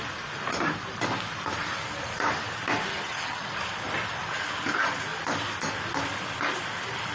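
A metal ladle stirring onions and chopped tomatoes frying in ghee in a metal pot: about a dozen irregular clinks and scrapes of the ladle against the pot over a steady sizzle.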